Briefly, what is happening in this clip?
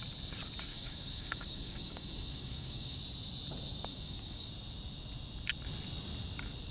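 Steady high-pitched buzzing chorus of night insects such as crickets, with a few scattered sharp clicks.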